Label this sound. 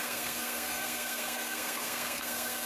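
robot vacuum dock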